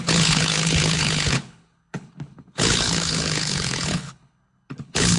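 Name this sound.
power drill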